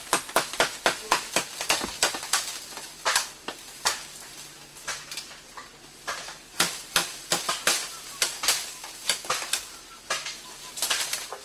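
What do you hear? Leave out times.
Bamboo being cut and handled with a machete: sharp cracks and knocks of the stalks, with the snapping and crunching of dry bamboo litter.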